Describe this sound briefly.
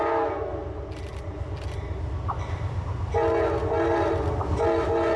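Amtrak GE P42DC Genesis locomotive sounding its multi-chime air horn for the grade crossing.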